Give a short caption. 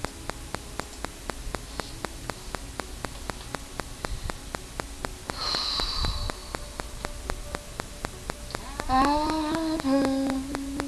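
A woman humming softly under steady microphone hiss, holding low notes.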